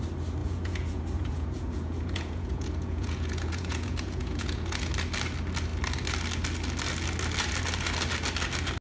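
Packet of caldereta seasoning mix crinkling and rustling as its powder is shaken out into a cooking pot. The rustle is sparse at first, then busier and louder from about two and a half seconds in, and cuts off abruptly near the end. A steady low hum runs underneath.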